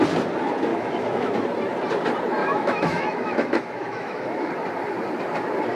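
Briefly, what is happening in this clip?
Miniature park train running along its small-gauge track: a steady rumble of wheels on rail, with frequent sharp clicks as the wheels pass over the rail joints.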